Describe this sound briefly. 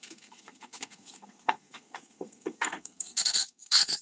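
Aerosol brake cleaner sprayed into an engine block's head stud holes.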